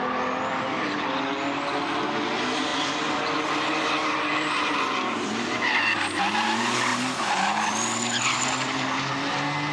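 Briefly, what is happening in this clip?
BMW E46 drift car's engine revving up and down hard while the tyres squeal and skid through a slide.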